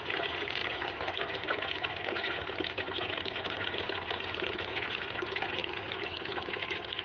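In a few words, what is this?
water stream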